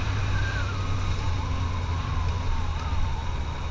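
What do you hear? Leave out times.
Suzuki GSX650F motorcycle's inline-four engine running at low speed.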